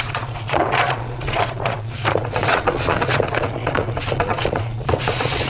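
Brown kraft paper crinkling and rustling in irregular crackles and scratches as gloved hands smooth it down onto glued cardboard, over a steady low hum.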